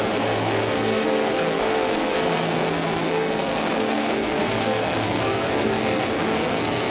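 PZL Kania helicopter's rotor and twin turboshaft engines running steadily, heard from on board as a constant rushing noise.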